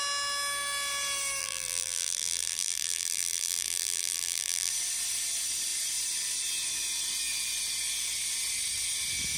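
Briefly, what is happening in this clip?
Handheld rotary tool with a cutoff wheel grinding through the governor arm of a 5.5 hp small engine.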